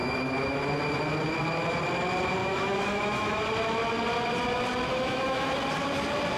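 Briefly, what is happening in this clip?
Moscow Metro 81-740/741 train accelerating out of an underground station: its traction drive whine climbs steadily in pitch, several tones rising together over loud running noise.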